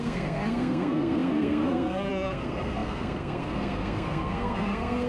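Motocross dirt bike engine revving hard, its pitch rising and falling again and again as the throttle is worked through the track.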